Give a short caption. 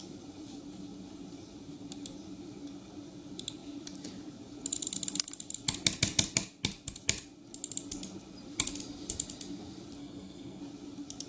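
HP M150 gaming mouse's buttons clicking: scattered single clicks.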